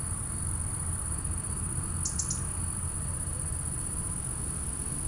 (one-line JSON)
{"title": "chemin du golf, Viviers-du-Lac, France - ambiance du soir", "date": "2022-06-17 22:00:00", "description": "Chemin du Golf stridulations d'insectes cliquetis de rouges_gorges das la pénombre. Circulation en arrière plan, léger vent de nord.", "latitude": "45.66", "longitude": "5.90", "altitude": "275", "timezone": "Europe/Paris"}